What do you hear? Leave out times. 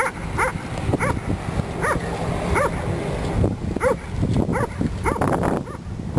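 Stray dogs barking over and over in short barks.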